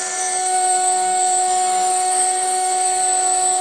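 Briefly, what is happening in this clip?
Table-mounted router running at full speed while the ends of a finger-jointed wooden box are trimmed on it, a steady whine.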